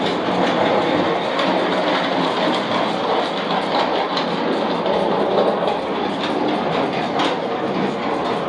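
A 1905 Lionel 2 7/8-inch gauge Metropolitan electric trolley running on two-rail steel track: a steady rattling whir of its motor and wheels with frequent small clicks. It cuts in abruptly at the very beginning.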